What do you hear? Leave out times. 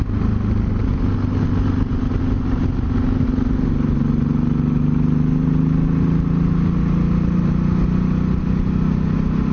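Yamaha XT 660 Z Ténéré's single-cylinder engine running under way on the road, with wind rushing over the helmet microphone.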